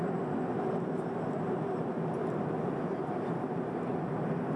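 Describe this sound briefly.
Steady roar of engines and rushing air inside the cabin of an Airbus A300-600R airliner in cruise, with a few faint ticks.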